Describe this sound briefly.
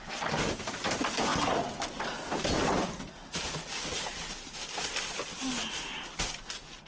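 Plastic bags and cellophane wrap crinkling and rustling as trash in a dumpster is rummaged through.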